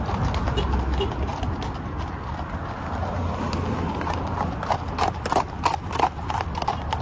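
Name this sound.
horse hooves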